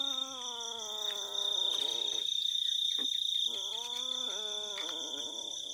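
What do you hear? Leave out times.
Kittens giving several drawn-out meows, each rising and falling in pitch, over a steady high chorus of night insects.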